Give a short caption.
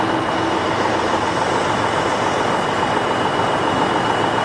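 Steady running noise of semi trucks idling in a line of stopped highway traffic, with a faint steady high tone running through it.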